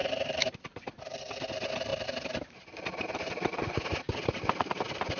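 Folding pruning saw cutting a slot into the end of a wooden dowel with quick back-and-forth strokes, pausing briefly twice.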